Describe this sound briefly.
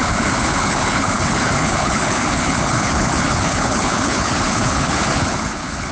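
Illuminated fountain: a tall central jet and ring of small spouts splashing steadily into the pool, a continuous rush of falling water.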